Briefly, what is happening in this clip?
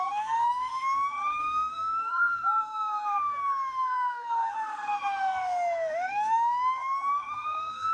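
Police car sirens wailing in slow rising and falling sweeps, two sirens running out of step so their pitches cross.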